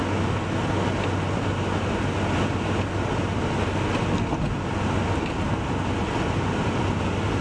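Steady road and engine noise inside a moving car, an even rush with a constant low hum underneath.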